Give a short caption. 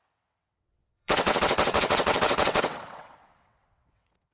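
AR-15 rifle in .300 Blackout firing four rapid strings of shots. The opening string is unsuppressed.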